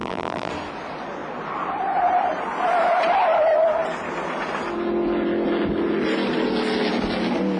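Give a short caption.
Vehicle engines running and tyres squealing during stunt driving.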